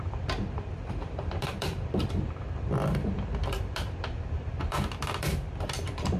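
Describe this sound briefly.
Hard plastic toy base panels clicking and knocking against each other as a deck section is worked into its slots: scattered sharp clicks.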